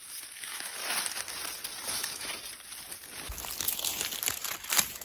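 Rustling and crackling of grass and dry leaf litter being parted by a gloved hand picking mushrooms, with a soft low bump a little past halfway.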